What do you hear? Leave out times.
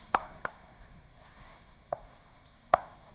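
Chalk writing on a chalkboard.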